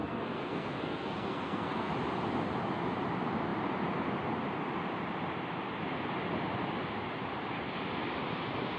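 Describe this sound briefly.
Surf breaking and washing up a sandy beach, a steady rush of water that swells and eases.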